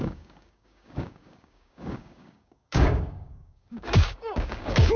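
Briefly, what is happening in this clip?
A run of heavy thuds and slams, one after another.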